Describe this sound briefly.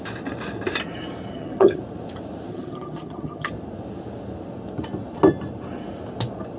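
Firewood burning in a small stove: a steady low hiss broken by irregular sharp crackling pops, a few of them loud.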